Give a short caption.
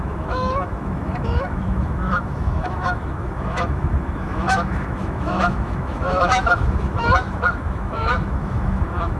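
Water birds calling on the lake.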